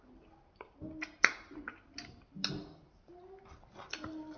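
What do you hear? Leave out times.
Close-miked mouth sounds of a person eating fufu with soup by hand: a scatter of wet lip smacks and clicks.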